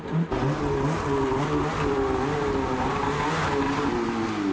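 Polaris Assault Boost snowmobile's turbocharged two-stroke engine running at low revs, its pitch wavering up and down and dropping away near the end.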